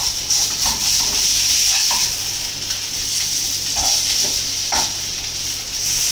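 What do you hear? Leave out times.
Potato pancakes frying in oil in a frying pan, a steady high sizzle.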